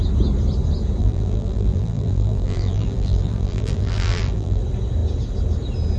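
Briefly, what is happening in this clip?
Outdoor ambience: a low, steady rumbling noise.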